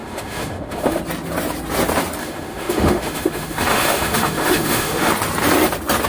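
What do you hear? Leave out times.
Plastic shrink wrap being pulled and crinkled off a cardboard box.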